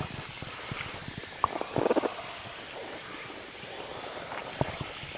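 Irregular light clicks and taps from tackle being handled while fighting a fish from a float tube, over a steady hiss of wind and water. A short, louder scuffing burst comes about two seconds in.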